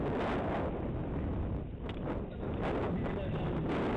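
Wind rushing loudly over a bike-mounted camera microphone as a BMX rider races down the start ramp just after the gate drops, a steady dense noise with the bike's rolling and rattle under it.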